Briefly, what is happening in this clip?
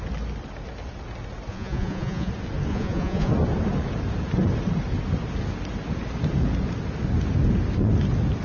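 Heavy rain pouring down on a street, with thunder rumbling in long rolling swells several times.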